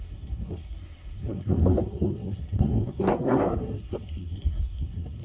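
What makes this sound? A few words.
pigeon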